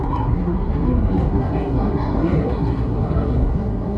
Gallus, Frankfurt, Deutschland - frankfurt, inside s-bahn train
Inside a S-Bahn - train arriving at station Galluswarte. The sound of the moving train and the atmosphere inside. A child talking and train announcemens.
soundmap d - social ambiences and topographic field recordings
Frankfurt, Germany